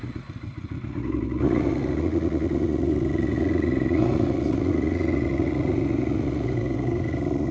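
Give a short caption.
Yamaha R6 inline-four motorcycle engine starting from cold and running evenly on freshly fitted spark plugs, with no misfiring.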